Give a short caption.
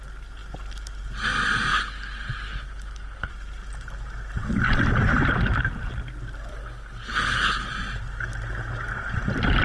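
Scuba diver breathing through a regulator underwater: a short hiss on each inhalation.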